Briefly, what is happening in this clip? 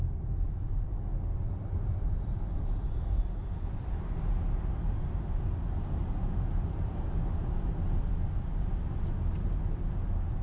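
Interior noise of a VW ID.4 electric SUV accelerating at full pedal from walking pace to highway speed on 19-inch winter tyres: a steady, deep rumble of tyre and road noise, with no engine note.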